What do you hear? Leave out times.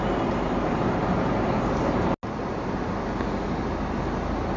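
Steady roar of an airliner cabin in flight.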